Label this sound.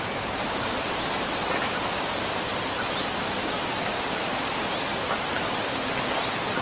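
footsteps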